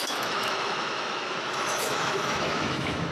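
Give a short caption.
Metal-framed glass entrance door rattling and clacking as it is pushed and pulled at its push bar, with a quick run of clacks shortly before the sound cuts off suddenly.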